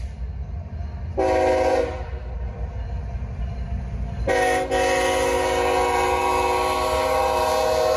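Air horn of a GE ES44C4 freight locomotive sounding for a grade crossing: a short blast about one and a half seconds in, then a long blast from about four and a half seconds in, over the low rumble of the approaching train. This is the short-then-long end of the standard crossing signal.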